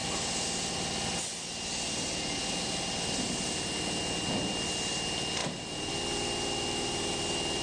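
Osaka Metro Tanimachi Line subway train running, a steady mechanical rumble and hiss with a thin high tone held over it, changing abruptly about one and five seconds in.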